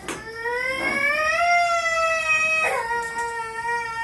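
A young child's long wailing cry, high and drawn out. It rises in pitch, drops to a lower held note about three seconds in, and carries on.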